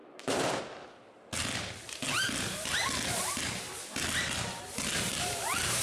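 Fireworks display: a sharp burst about half a second in that fades away, then from about a second and a half a dense, continuous barrage of launches, bangs and crackle.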